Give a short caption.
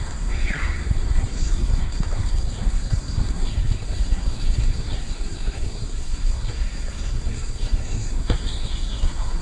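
Forest ambience: a steady high insect drone over a low rumble.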